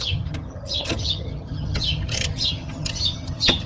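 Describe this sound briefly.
Small socket ratchet clicking in short, irregular runs as it undoes the screws holding a suspension height sensor, with birds chirping in the background.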